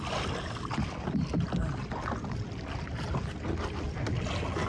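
Small wooden outrigger boat under way on the sea: a steady rush of water and wind over a low steady drone, with a few knocks about a second in.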